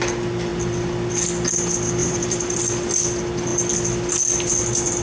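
A series of short, very high, thin squeaks from four-week-old puppies, starting about one and a half seconds in, over a steady low hum.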